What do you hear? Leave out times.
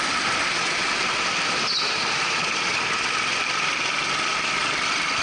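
Go-kart engines, twin Honda GX200 single-cylinder four-strokes, running hard in a steady high drone heard from aboard the kart. Short high tyre squeals come several times as the karts slide through corners on the smooth floor.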